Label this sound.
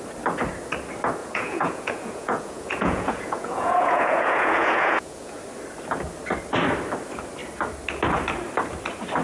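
table tennis ball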